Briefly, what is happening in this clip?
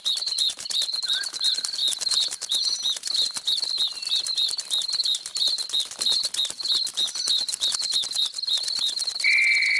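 Insect sounds: a steady high-pitched chirring trill that pulses in a regular rhythm, over fast fine ticking, with a few short chirps scattered through.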